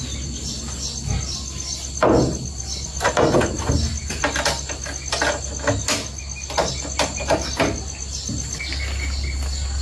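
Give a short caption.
Steady high chirring of insects in the background, overlaid by scattered, irregular knocks and thuds.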